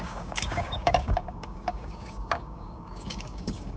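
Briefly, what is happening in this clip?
Handling noises inside a car: scattered clicks, taps and rustles as the door frame, bags and a laptop are touched and moved.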